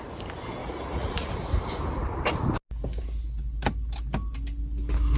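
Outdoor background noise, then inside the Prius cabin a steady low hum with scattered clicks and knocks of handling.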